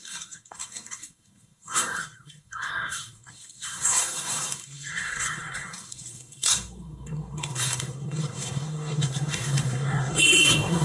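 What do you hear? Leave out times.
Dry, papery corn husks rustling and tearing as they are handled and peeled from ears of corn by hand, in irregular short crackles.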